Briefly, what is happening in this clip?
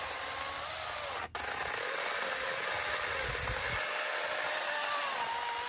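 Wild Badger 20-volt cordless electric chainsaw cutting through a log about 10 inches thick.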